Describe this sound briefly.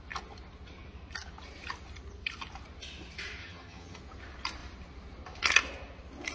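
Gorilla eating a banana peel: wet chewing and smacking clicks from its mouth.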